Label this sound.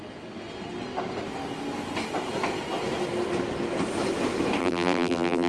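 electric train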